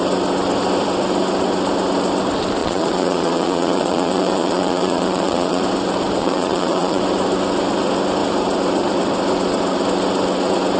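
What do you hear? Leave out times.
Helicopter engine and rotor noise heard from on board in flight: a steady drone with a constant low hum and no change in pitch.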